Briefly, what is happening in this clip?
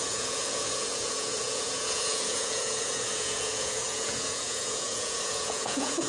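Handheld pet hair dryer running steadily, an even rush of blown air with a steady motor whine under it.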